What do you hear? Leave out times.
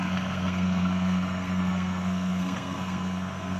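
Kubota rice combine harvester running as it cuts through the crop.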